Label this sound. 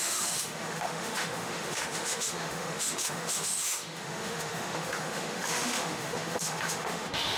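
cordless drill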